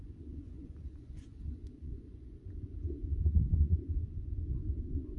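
Wind buffeting the microphone: an uneven low rumble that swells about three seconds in, with a few faint clicks.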